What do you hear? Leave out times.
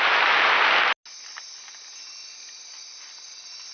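Rainforest insects chirring steadily at night, high-pitched and continuous, as picked up by trail-camera microphones.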